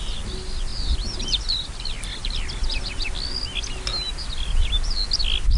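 Small birds singing in a continuous rapid run of high, twisting chirps, over a low rumble that grows louder near the end.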